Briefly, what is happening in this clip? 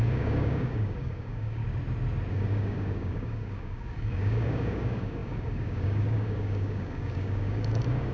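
Toyota FJ Cruiser's V6 engine running at low speed while the truck crawls over rocky trail, a steady low rumble.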